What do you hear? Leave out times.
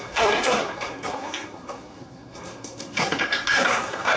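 German Shorthaired Pointer playing with a hard hoof chew: four bursts of clattering knocks and scuffles, with quieter stretches between.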